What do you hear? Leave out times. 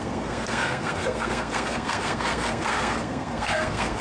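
A bristle wheel brush scrubs a foam-covered alloy wheel in quick back-and-forth strokes, making a wet, rasping rub with brief squeaks now and then.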